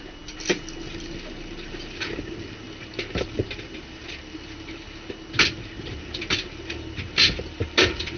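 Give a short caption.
Rapid clusters of knocks and slaps from a freshly landed salmon thrashing in the landing net on an aluminium boat's deck, in two spells.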